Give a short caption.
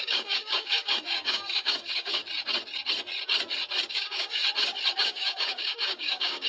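Steel blade of a small bolo being sharpened by hand.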